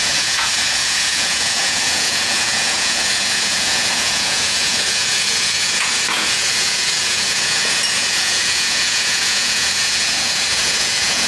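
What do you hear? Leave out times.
Lampworking bench torch flame hissing steadily as glass is melted in it.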